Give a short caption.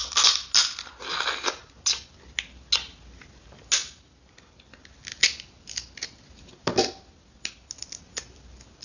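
Boiled snow crab leg shells cracked and pulled apart by hand: scattered sharp snaps with a few longer spells of crunching and rustling.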